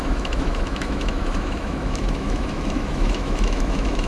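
Car cabin noise while driving on rough, patched asphalt: a steady low rumble of engine and tyres with a few faint light rattles now and then.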